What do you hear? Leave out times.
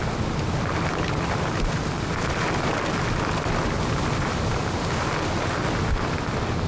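Steady heavy rain and wind noise.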